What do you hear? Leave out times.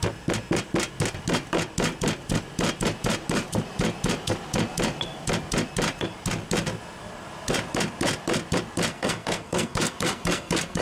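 Stone pestle pounding in a stone mortar, crushing shallots, garlic and chillies into a spice paste.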